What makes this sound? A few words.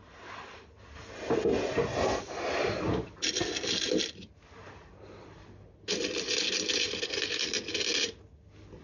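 metal jingling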